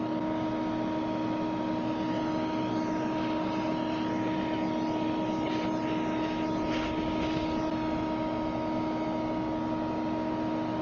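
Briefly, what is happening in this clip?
A vacuum motor running steadily with a constant whine as its hose sucks adult yellowjackets off nest comb.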